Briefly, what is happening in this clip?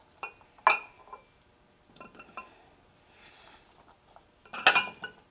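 A small glass bowl clinking against ceramic serving bowls as chopped vegetables are tipped out of it: scattered sharp chinks, some with a brief ring.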